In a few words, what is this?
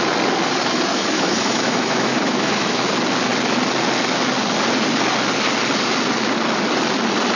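helicopter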